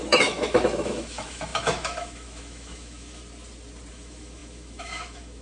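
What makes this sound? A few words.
cookware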